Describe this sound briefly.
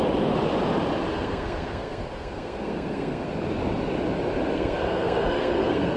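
Ocean surf breaking and washing up a sandy beach, rising and falling in loudness as each wave comes in.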